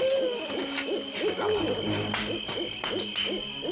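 Owl hooting over and over in short calls that rise and fall, with a steady high whine behind it and a few sharp knocks at irregular moments.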